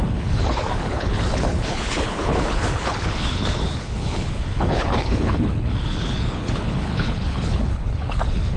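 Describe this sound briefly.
Wind buffeting the microphone on a boat at sea, a steady low rumble, with the sea and the boat underneath and a few faint ticks now and then.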